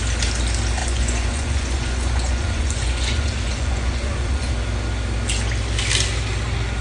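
Pickling brine poured in a thin stream from a plastic jug into a glass jar packed with green peppers and garlic, a steady trickle of liquid, over a steady low hum.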